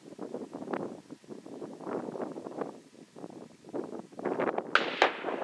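Distant rifle shot from a Savage Model 12 in 6.5 Creedmoor, heard from over 400 yards away: the bullet hitting the doe is heard before the rifle's report, two sharp sounds about a quarter second apart about five seconds in. It is the sound of a solid hit, over a steady background rush.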